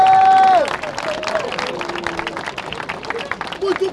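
A long held shout that breaks off just under a second in, then a crowd applauding and clapping with scattered voices.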